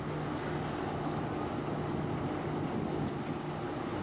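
Low, steady hum of the passing bulk carrier Whistler's machinery, with wind buffeting the microphone and water washing.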